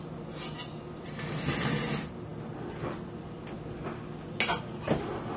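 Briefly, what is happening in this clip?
Cookware sounds from a cast-iron pan of sautéing chicken and vegetables.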